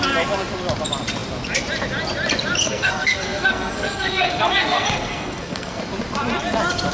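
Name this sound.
football players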